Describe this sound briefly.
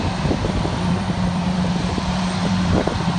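A steady, low engine drone from heavy marine equipment, with wind buffeting the microphone in irregular gusts.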